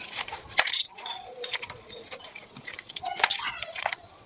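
A dry sand-cement chunk being crushed in bare hands: a run of sharp, gritty crunches as it breaks apart, with grit and dust falling into a bowl. Voices can be heard faintly in the background.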